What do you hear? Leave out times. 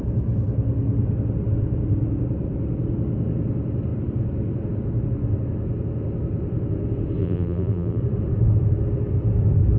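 Steady low rumble of engine and road noise inside a car cruising on a highway.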